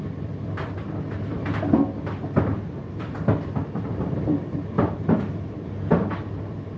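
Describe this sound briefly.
Indesit IDC8T3 condenser tumble dryer running.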